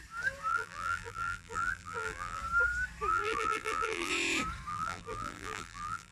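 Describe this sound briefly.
Bird calls.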